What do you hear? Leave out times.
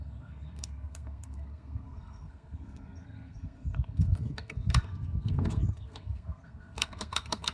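Metal starter-motor parts clicking, knocking and clattering as they are handled and fitted together by hand on a wooden bench.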